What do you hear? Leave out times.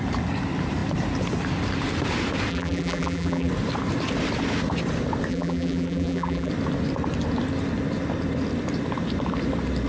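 A cat eating canned wet food from a glass bowl: steady soft chewing with scattered small clicks.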